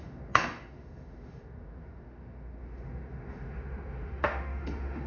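Electric potter's wheel running with a steady low hum that grows louder about two and a half seconds in, while wet clay is shaped on it. Two sharp knocks stand out, one about half a second in and one near four and a half seconds in.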